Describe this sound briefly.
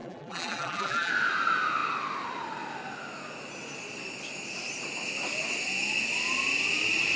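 Odakyu 5000-series electric train pulling away.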